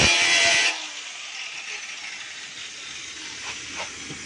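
Handheld angle grinder running loudly with a string of knocks, then cutting off suddenly about a second in. A quieter steady hiss remains, with two light taps near the end.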